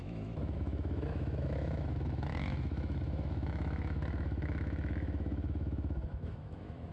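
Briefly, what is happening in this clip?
Dirt bike engine whose revs rise and fall.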